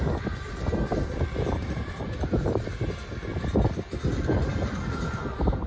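A horse's hooves striking the sand arena footing at a canter, a run of dull thuds over a steady low rumble.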